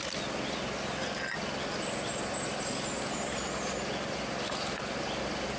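Steady rushing of river water, with a few light clicks and knocks and a faint, thin, high whistling call in the middle.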